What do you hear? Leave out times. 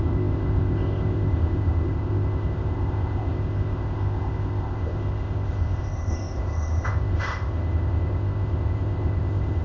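Kanto Railway Joso Line diesel railcar heard from inside, easing along the platform to a stop, with a steady engine rumble and a low hum.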